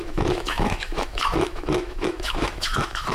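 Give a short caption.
Ice being bitten and chewed, a dense, continuous run of sharp crunches, with ice chunks shifting and scraping in a plastic tub as they are picked up.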